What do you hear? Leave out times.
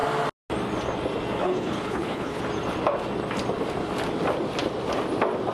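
Carrot-handling machinery running steadily with a hum: a Grimme hopper-loader and elevator, and a tractor pulling a loaded trailer. The sound breaks off in three brief silent gaps.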